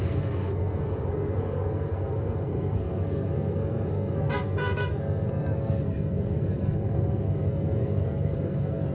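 A coach's engine and road rumble running steadily, heard from inside the cabin, with a vehicle horn giving two quick toots about halfway through.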